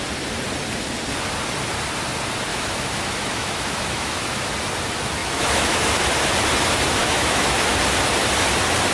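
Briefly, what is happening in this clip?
Steady rushing noise, even across high and low pitches.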